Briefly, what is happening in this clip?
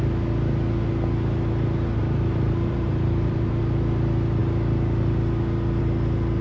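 Steady mechanical hum of a running motor: an even drone holding a few fixed low pitches with a light hiss over it, unchanging throughout.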